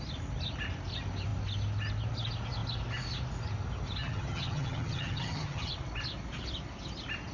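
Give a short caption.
Small birds chirping over and over in a dense, continuous chorus.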